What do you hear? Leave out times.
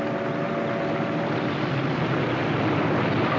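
A car's engine running steadily as the car drives along the road, a constant low rumble with road noise.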